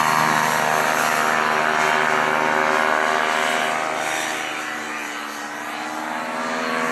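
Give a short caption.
A paramotor's two-stroke engine and propeller drone steadily.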